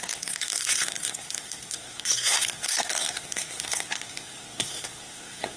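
Crinkling and rustling of a trading-card pack wrapper and cards being handled and flipped through: a dense run of crackles for about four seconds, loudest about three seconds in, then a couple of soft clicks.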